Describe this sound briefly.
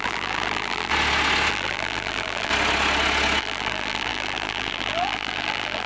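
Diesel engine of an older John Deere farm tractor running steadily at low revs.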